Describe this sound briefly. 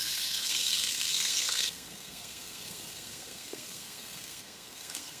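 Prawns sizzling as they fry in hot oil in an aluminium pot.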